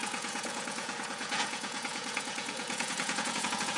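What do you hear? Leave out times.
Two-wheel power tiller's single-cylinder diesel engine running with a steady, even beat.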